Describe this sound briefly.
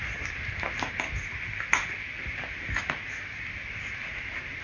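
Newborn boxer puppies suckling.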